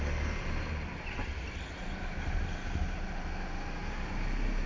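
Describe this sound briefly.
Go-kart engine running, heard from onboard the kart.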